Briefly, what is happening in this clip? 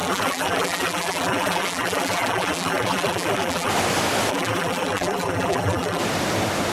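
A river in flood rushing fast.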